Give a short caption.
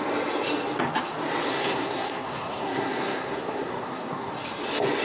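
Gritty rubbing of a cast-iron hand plane's sole on sandpaper, with two sharp metallic knocks as the plane is handled.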